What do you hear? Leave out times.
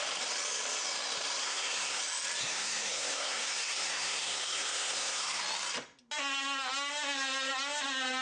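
Handheld power tool cutting into an old wooden subfloor from below.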